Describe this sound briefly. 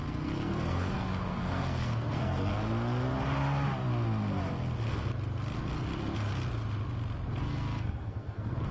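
Car engine running steadily while driving on a dirt track, heard from inside the cabin.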